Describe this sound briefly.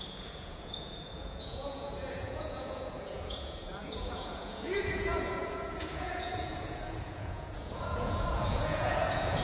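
Basketball game in a large, echoing gym: the ball bouncing on the hardwood floor and players and coaches shouting.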